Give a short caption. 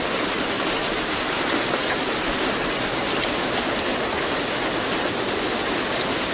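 Steady rain sound, an even hiss of rainfall.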